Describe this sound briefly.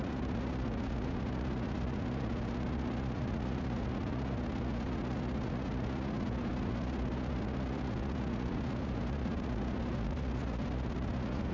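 Steady, loud drone of a PZL-104 Wilga light aircraft's piston engine and propeller in level flight, heard from inside the cabin.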